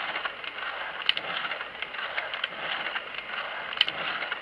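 3D-printed plastic Subaru EJ20 cutaway model turned over by a small electric motor in its oil pan: a steady plastic whirring and rattling of its timing belts, pulleys and moving parts, with a sharp click about a second in and again near the end. A protruding piece of plastic underneath is rubbing, which the builder says makes the top of the engine jump.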